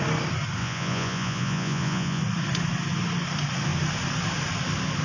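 An engine idling steadily with a low, even hum. Two faint light clicks come about three seconds in.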